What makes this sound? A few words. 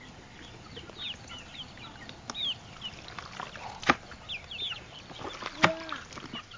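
hose water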